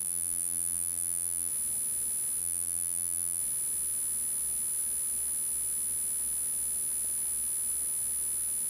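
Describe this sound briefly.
Steady background noise with a low rumble and a constant high-pitched whine, with no distinct events.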